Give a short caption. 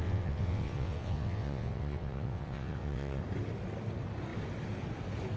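Steady low drone of a river cruise boat's engine under a rushing noise of wind and water on the microphone.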